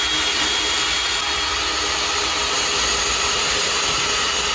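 Power drill with a 3/8-inch bit running steadily under load, boring a pilot hole into a wooden deck ledger board for a half-inch lag screw.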